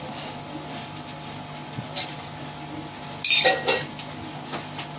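A spoon clinking against a stainless steel bowl while turmeric powder is spooned in: a few light taps, then one sharp metallic clink with a short ring about three and a half seconds in.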